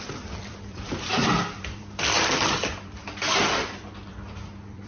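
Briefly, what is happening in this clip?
Plastic packaging and a plastic courier satchel rustling and crinkling as they are handled and pushed aside, in several short bursts with quieter pauses between.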